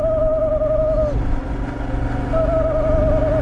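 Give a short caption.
Royal Enfield Himalayan's single-cylinder engine running steadily as the motorcycle cruises. Over it.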